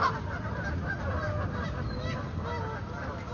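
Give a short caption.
Rain falling steadily on a lake: a dense patter of small drops plinking on the water surface over a continuous low rumble.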